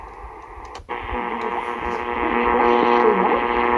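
Sony portable receiver on longwave hissing with static; about a second in it cuts out briefly as it is retuned, and a station comes in, louder, under a cluster of steady whistling interference tones, which the recordist puts down to the phone doing the recording.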